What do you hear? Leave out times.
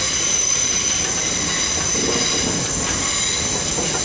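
A passenger train moving slowly, its wheels squealing in several high, steady tones for much of the time over a low rumble.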